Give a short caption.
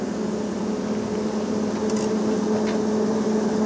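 Volvo EC380E crawler excavator's diesel engine running steadily under load while the bucket works soil.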